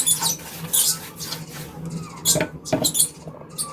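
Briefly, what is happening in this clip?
Brush strokes scrubbing a cement-based waterproofing coat onto a concrete floor slab: repeated short, scratchy strokes.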